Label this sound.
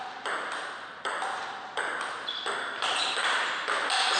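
table tennis ball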